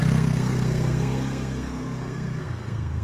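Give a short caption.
Motorcycle engine passing close by and fading as it moves off.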